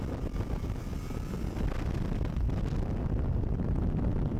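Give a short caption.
Trike ultralight's engine and pusher propeller running steadily in flight, mixed with wind buffeting the microphone.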